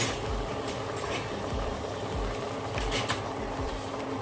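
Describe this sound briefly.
A metal utensil stirring a simmering sauce in a cooking pot.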